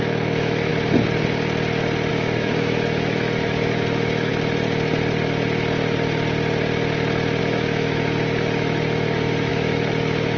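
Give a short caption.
Ventrac 4520Z compact tractor's engine idling steadily.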